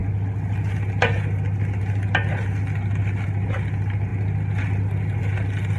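Wooden spatula stirring and scraping fried rice around a stainless steel pan, with a faint sizzle and a steady low hum underneath. Two sharp knocks of the spatula against the pan, about one and two seconds in, are the loudest sounds.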